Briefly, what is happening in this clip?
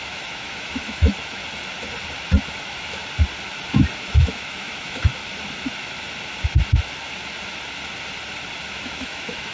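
Soft low thuds of computer mouse clicks and key presses, about ten of them, some in quick pairs, over a steady microphone hiss.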